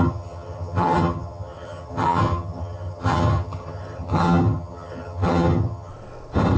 Sound effects > Objects / House appliances
Air being blown into a plastic soda bottle.